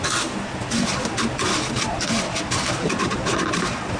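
Dry breadcrumbs rustling and crunching in a plate as a hand presses and turns an egg-coated slice of luncheon meat in them: a run of short, crisp scratchy sounds. A faint low sound sits under them about three seconds in.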